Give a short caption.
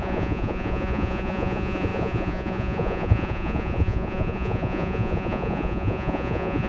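Wind rushing over an action camera's microphone on a moving road bike: a loud, steady rumble with no let-up.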